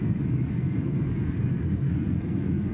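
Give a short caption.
Steady low cabin noise of a Boeing 737-800 in flight on its descent to land, heard from a window seat over the wing: engine and airflow noise that holds even throughout.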